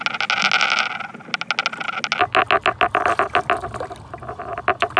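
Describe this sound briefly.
A hooked catfish being reeled to the side of a kayak and lifted from the water, splashing.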